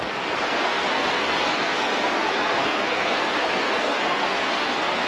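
River current flowing steadily over rocks: an unbroken rushing of water that stays even throughout.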